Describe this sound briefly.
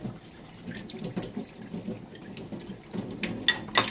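Tap water running and splashing in a kitchen sink, with dishes knocking together.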